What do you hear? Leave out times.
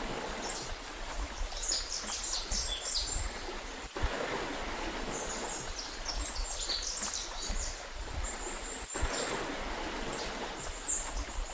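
Sea water washing steadily, with small birds chirping high above it in scattered short runs.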